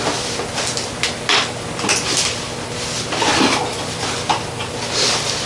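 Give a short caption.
A cardboard motherboard box being opened and handled, with its plastic packaging inside: a string of scattered rustles, scrapes and light knocks.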